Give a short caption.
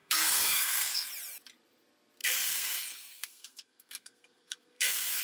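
Ryobi miter saw cutting pallet-wood boards.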